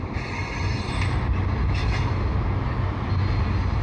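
Railpower RP20BD genset switcher's diesel engines running as it pulls a string of double-stack container cars, a steady low hum. A faint high squeal comes and goes over the first couple of seconds.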